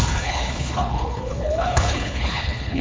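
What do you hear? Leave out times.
Volleyball being struck by players' hands and forearms during a rally.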